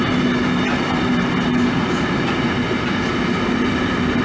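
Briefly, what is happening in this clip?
Freight train of intermodal pocket wagons carrying truck trailers and tank containers rolling slowly past.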